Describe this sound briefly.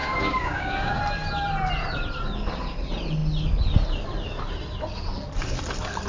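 Chickens clucking and calling in many short, varied calls.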